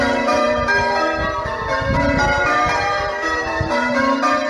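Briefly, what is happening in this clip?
A ring of eight church bells, six Warner bells of 1913 with two newer trebles, being rung in change ringing. The bells strike one after another in a steady even rhythm, in repeated descending runs that shift order from row to row.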